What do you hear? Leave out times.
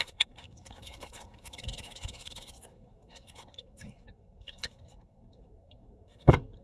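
Rusty steel flashlight part being scrubbed and rinsed with water after electrolytic rust removal.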